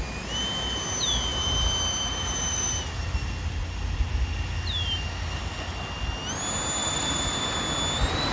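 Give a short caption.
Electric ducted fan of an RC hydroplane whining from a distance, its pitch stepping up and down several times.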